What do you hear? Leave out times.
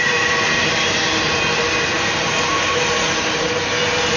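Double-stack intermodal freight train rolling past: a steady, continuous noise of the well cars' steel wheels running on the rails.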